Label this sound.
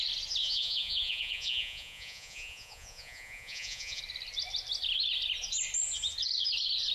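songbird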